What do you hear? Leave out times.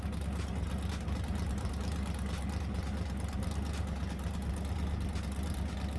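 Supercharged LS V8 of a Chevy pickup idling steadily at the drag-strip starting line.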